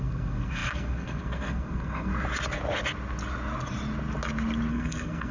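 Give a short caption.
Spoon clicking and scraping against a black plastic takeout container while eating rice with chicken adobo, a few short sharp clicks. A steady low hum of the car cabin runs underneath.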